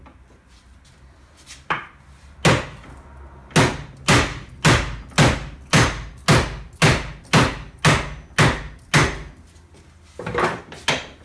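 Hammer blows through a hardwood block, driving a Mercedes alternator's rotor out of its housing: a run of about a dozen sharp, evenly spaced knocks, about two a second, then two more after a short pause.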